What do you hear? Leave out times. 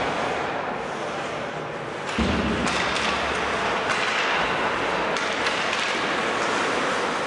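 Ice hockey rink during a game.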